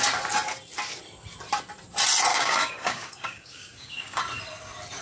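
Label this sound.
metal can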